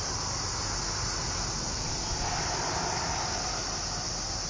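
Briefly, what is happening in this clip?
A steady, high, shrill insect chorus with a low steady rumble underneath.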